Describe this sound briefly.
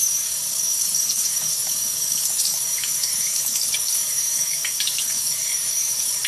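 Kitchen faucet running a thin stream of water into the sink, splashing over a cat's head as it drinks, with many small splashes and drips.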